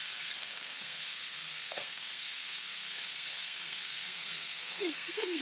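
Monjayaki batter liquid frying on a hot electric griddle plate: a steady sizzling hiss, with one light click about one and a half seconds in.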